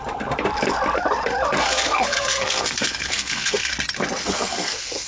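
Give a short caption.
Chickens clucking now and then, with stretches of rustling noise.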